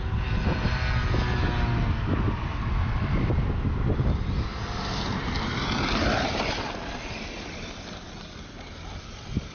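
Arrma Mojave 8S, a brushless electric RC desert truck, being driven hard: its motor whine rises and falls in pitch with the throttle, peaking about two-thirds of the way through and then fading as the truck moves away. Wind rumbles on the microphone throughout.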